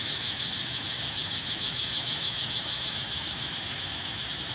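Steady high-pitched drone of insects, an even buzz that never breaks, over a low outdoor hum.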